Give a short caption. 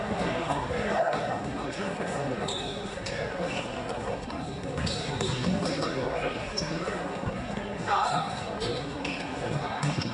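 Basketball game sound in a large echoing gym: many voices from players and spectators, a ball bouncing on the hardwood court, and short high squeaks of sneakers on the floor scattered throughout.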